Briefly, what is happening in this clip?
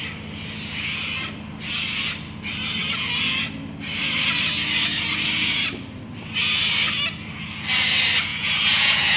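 A flock of sulphur-crested cockatoos screeching.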